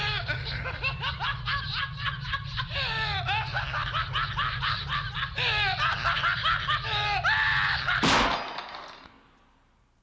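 A person laughing, with no words, over a steady low hum, then a single loud bang about eight seconds in, the loudest sound. The laughing and the hum stop with the bang.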